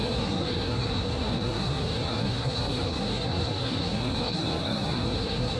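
A BRM MN 60X900 blown-film plastic bag machine running: a steady, unbroken machine noise with a constant hum and a high whine.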